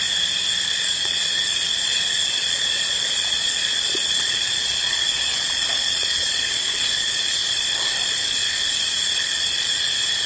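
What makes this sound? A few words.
insects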